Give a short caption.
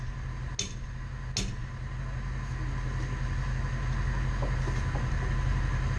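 Bucket truck engine running steadily.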